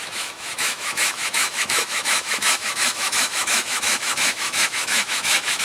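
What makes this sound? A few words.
hand saw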